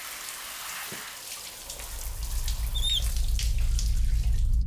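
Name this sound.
shower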